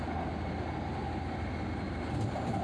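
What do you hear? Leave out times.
LA Metro C Line light-rail train running at steady speed, heard from inside the passenger car.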